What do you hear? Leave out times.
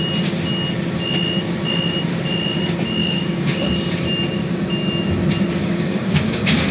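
Cabin noise of a Scania Citywide 12 LF CNG city bus on the move: a steady drone of the gas engine and road.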